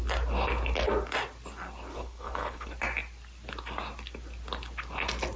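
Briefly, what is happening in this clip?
A big spoonful of frozen rum punch chewed and crunched close to the microphone: many short, irregular icy crunches.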